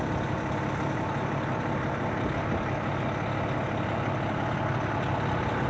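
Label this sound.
fire truck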